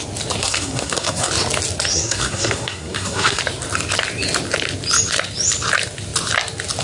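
Hands squeezing and squishing soaked bar soap in a bowl of thick lather: wet squelching with many quick, irregular crackles.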